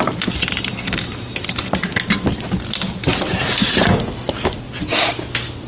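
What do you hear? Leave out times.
Irregular plastic clicks, rattles and knocks as an electric power steering controller and its wiring harness connectors are handled and fitted in place, with a few sharper knocks scattered through.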